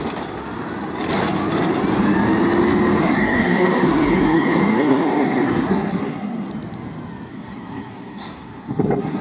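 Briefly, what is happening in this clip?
Natural-gas automated side-loader garbage truck working: the engine revs with a rising and falling hydraulic whine as the arm lifts and dumps recycling carts, and several sharp bangs come from the carts knocking as they are emptied.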